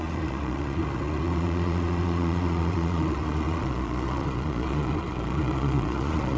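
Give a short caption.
Sonalika Tiger 55 tractor's diesel engine running steadily under load as it drags a rotary tiller through flooded paddy mud.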